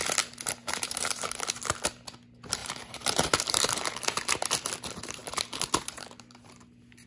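Foil hockey-card pack wrapper crinkling and tearing as it is ripped open and the cards are slid out, a dense crackle that dies away about five and a half seconds in.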